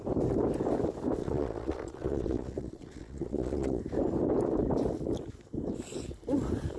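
Wind buffeting a phone's microphone outdoors: an uneven, rumbling noise that rises and falls, swelling about four seconds in.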